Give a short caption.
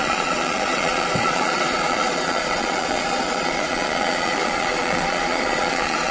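Steady hiss of a handheld gas torch's flame burning.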